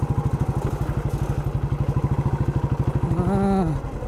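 Motorcycle engine running with a rapid, even exhaust beat.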